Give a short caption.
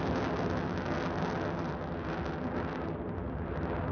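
Jet engine roar of Blue Angels F/A-18 Super Hornets, each with twin General Electric F414 turbofans, flying past in formation. It is a continuous loud roar whose tone sweeps up and down as the jets pass overhead, with a harsher hiss in the latter part.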